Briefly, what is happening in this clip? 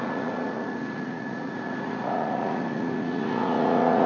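Helicopter flying low overhead.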